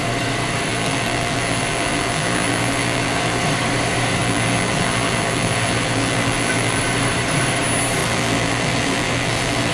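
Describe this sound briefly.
Anca FastGrind 5DX CNC tool and cutter grinder running: a steady machine hum with a low drone and a faint high whine.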